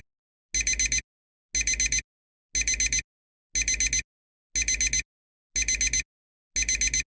Sound effects > Objects / House appliances
BEEPTimer-Samsung Galaxy Smartphone, CU Alarm Clock Nicholas Judy TDC
A timer or alarm clock beeping.
alarm, beeping, clock, Phone-recording, timer, times-up, wake-up